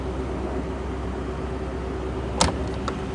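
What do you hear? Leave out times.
The doors, trunk lid and latches of a W140 Mercedes-Benz S600 being handled: about ten separate sharp clicks and knocks over a steady low hum.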